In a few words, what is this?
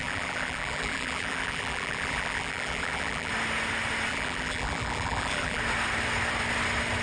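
ATV engine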